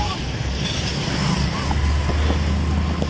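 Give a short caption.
Wind rumbling on a phone microphone in the open, with faint, distant voices of players.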